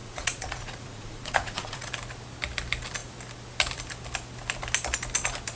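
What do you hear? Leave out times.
Typing on a Key Tronic Ergoforce KT2001 rubber-dome keyboard: bursts of quick key presses with short pauses, over a steady low hum.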